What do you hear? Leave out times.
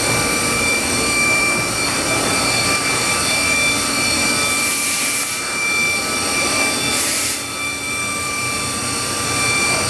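Steady mechanical whine of machine-shop equipment, with several constant high tones.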